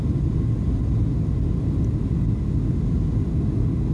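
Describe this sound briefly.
Steady low rumble inside the cabin of a Boeing 737-800 on approach, heard from a window seat over the wing: its CFM56-7B engines and rushing air, with a faint steady high whine.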